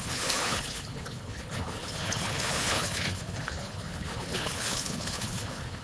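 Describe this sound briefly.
Water spraying from the rose of a plastic watering can onto lettuce leaves and soil: a faint, steady hiss and patter.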